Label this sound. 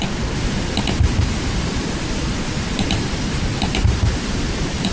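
keyboard and mouse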